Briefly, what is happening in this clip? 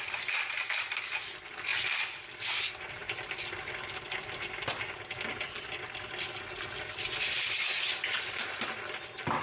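Spatula stirring chunks of pork in a stainless steel frying pan, with scattered sharp clinks of the utensil against the pan.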